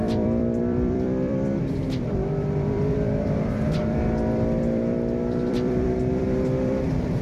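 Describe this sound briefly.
Car engine and road noise heard from inside the cabin as the car accelerates onto a freeway.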